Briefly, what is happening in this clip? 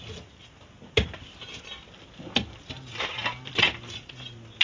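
Long metal pry bar jabbed and levered into a stony sand slope.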